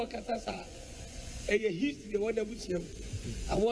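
Speech only: a voice talking in short phrases with pauses, over a steady background hiss.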